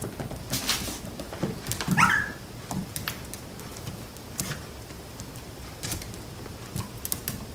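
Mostly near silence, with one short whine from a Pomeranian puppy about one and a half seconds in, rising and then falling in pitch, and scattered faint clicks.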